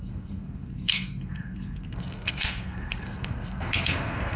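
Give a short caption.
Handheld cigar cutter clicking.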